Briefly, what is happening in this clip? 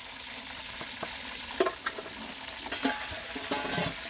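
Metal spoon scraping and clinking against a metal frying pan as fried chicken is spooned out onto a plate.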